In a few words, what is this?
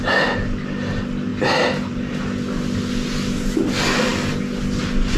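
breathing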